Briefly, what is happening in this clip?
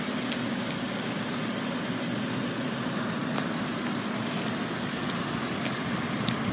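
Steady low engine hum under an even background hiss, with a few faint clicks.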